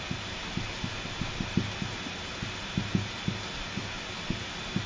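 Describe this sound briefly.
Dry-erase marker writing on a whiteboard: a string of soft, irregular low taps and knocks as the pen strokes press on the board, over a faint steady hum.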